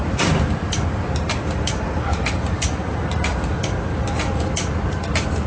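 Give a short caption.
Handheld batter dispenser and cast-iron taiyaki molds clicking and clacking as batter is dropped into the fish-shaped molds.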